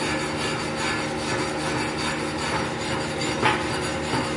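Steel wire brush scrubbing back and forth over fresh MIG weld beads on a steel plate, a rasping scrape in repeated strokes, cleaning the welds.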